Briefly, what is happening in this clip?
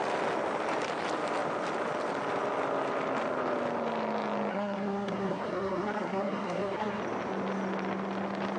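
McLaren MP4-12C's twin-turbo V8 accelerating.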